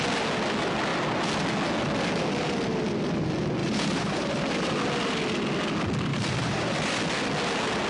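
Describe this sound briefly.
Artillery barrage: a steady roar of shell explosions and rumble.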